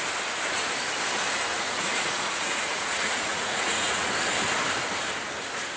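Steady rolling noise of a long freight train's cars passing on the rails, mixed with wind on the microphone; it fades away near the end.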